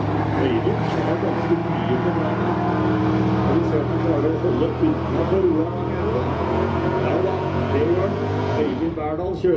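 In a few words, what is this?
race car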